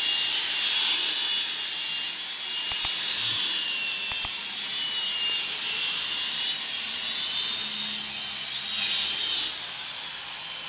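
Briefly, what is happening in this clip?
Electric rotary polisher with a wool buffing pad running against a car door's paint: a high whine that wavers as the pad is pressed and moved, over the hiss of the pad rubbing, while it buffs scuff marks out of dull paint.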